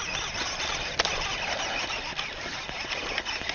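Baitcasting reel (Quantum Team KVD) working through a cast and retrieve of a topwater frog: a faint steady whir with fine ticking, and one sharp click about a second in.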